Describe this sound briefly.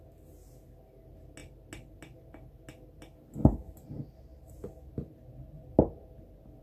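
Scattered light clicks and a few soft knocks from a glass tumbler and paintbrush being handled on a table while paint is dabbed onto the glass.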